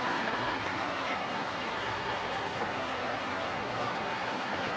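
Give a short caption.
Steady city ambience by a river: an even rush of distant road traffic with no distinct events.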